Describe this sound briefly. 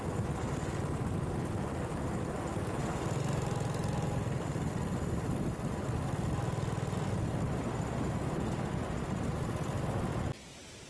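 Motor vehicle engine running steadily while on the move.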